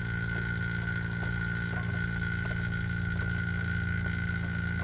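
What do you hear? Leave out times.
HVAC vacuum pump running with a steady hum, evacuating a mini-split's copper refrigerant lines while still drawing air in through a flare nut that is only hand-tight.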